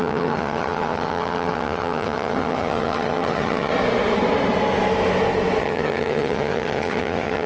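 Electric locomotive running on its own over station tracks: a steady rolling rumble with a held hum, getting slightly louder. A few sharp clicks about a second apart near the end.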